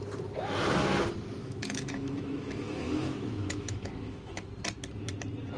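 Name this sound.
electric motor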